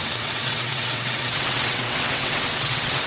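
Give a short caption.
Pressure washer engine running steadily under load, with the hiss of the high-pressure water jet on the driveway paving. The tone and hiss shift abruptly a few times.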